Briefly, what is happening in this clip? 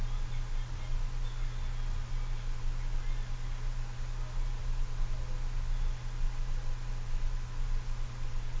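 Steady low electrical hum.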